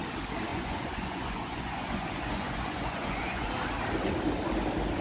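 Loud, steady rushing roar of the American Falls at Niagara and the churning river water at their base, heard from a tour boat's deck, with a heavy low rumble underneath. It grows slightly louder toward the end.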